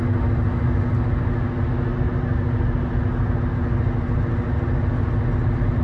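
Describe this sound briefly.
Car driving at highway speed, heard from inside the cabin: a steady low rumble of engine and tyres on wet pavement, with a faint hum that slowly rises in pitch.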